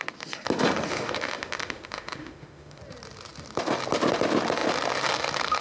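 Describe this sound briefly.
Aerial fireworks going off one after another.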